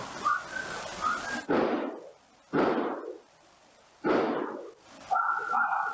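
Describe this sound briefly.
Surveillance-camera audio, noise-reduced and boosted: a series of sudden bangs, each dying away, which a forensic audio expert identifies as gunshots. Between them, in background hiss, come short higher-pitched sounds that are hard to tell as animal or human.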